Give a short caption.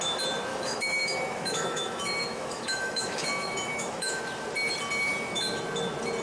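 Wind chimes ringing, struck irregularly at several different pitches, each note ringing on briefly.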